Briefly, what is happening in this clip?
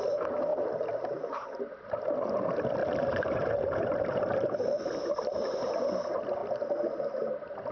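Scuba regulator breathing heard underwater.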